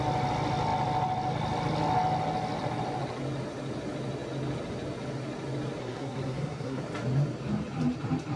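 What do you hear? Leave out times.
Bridgeport-style milling machine taking a finishing cut across an aluminium plate with an indexable tip cutter.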